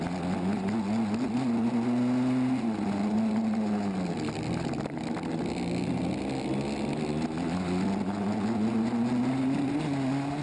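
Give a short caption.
Dirt bike engine heard close-up from on the bike, its note rising and falling over and over as the throttle is opened and closed around a motocross track.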